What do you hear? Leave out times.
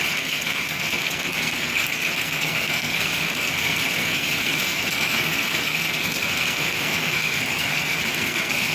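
Steady rain shower falling.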